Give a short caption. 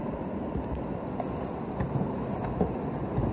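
A toy's packaging box being forced open by hand from the back: scattered clicks, scrapes and rustles of the box.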